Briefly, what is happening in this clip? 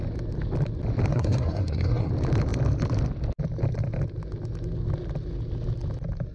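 Wind buffeting an action camera's microphone as a gravel bike is ridden over a dirt road, with gravel crunching under the tyres and frequent small clicks and rattles from the bike over bumps.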